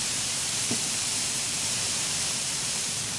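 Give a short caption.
Raw beef burger patties sizzling on a flat-top griddle in hot bacon grease.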